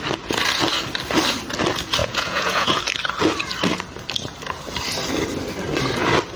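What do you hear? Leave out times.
Crushed ice being bitten and chewed close to the microphone: a dense, continuous run of crunching and crackling.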